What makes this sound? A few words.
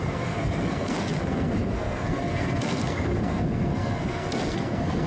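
rifle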